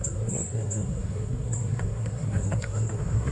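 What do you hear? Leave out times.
Small birds chirping with short, high, thin calls, scattered throughout, over a steady low rumble.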